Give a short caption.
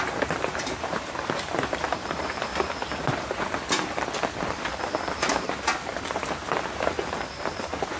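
Steady heavy rain falling.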